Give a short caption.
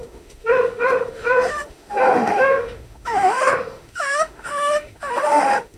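American Staffordshire Terrier puppies whining.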